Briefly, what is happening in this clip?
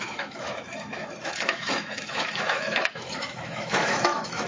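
VST compact diesel tractor running under load with a rear rotavator tilling dry, clumpy soil.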